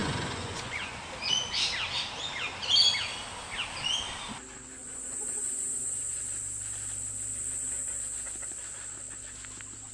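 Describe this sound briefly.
A pickup ute's engine running as it drives slowly across grass.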